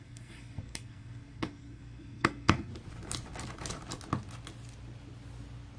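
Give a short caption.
Precision screwdriver working the pentalobe bottom-case screws out of a MacBook Air, with scattered sharp clicks and taps as the bit meets the screws and the small screws and tool are set down. A steady low hum runs underneath.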